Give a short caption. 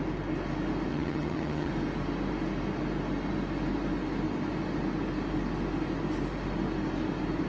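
Thread-rolling machine running: two grooved cylindrical dies rolling a thread onto a steel bar under coolant, a steady mechanical drone.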